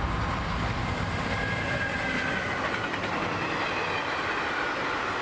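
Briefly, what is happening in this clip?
Long freight train of double-deck car-carrier wagons behind an electric locomotive rolling past at speed.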